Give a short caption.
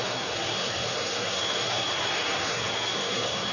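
Hoover vacuum cleaner running steadily with a constant whine, its hose nozzle sucking debris up off the carpet.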